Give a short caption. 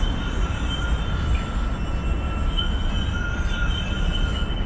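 Outdoor ambience: a steady low rumble with several thin, high whining tones that waver and fade in and out.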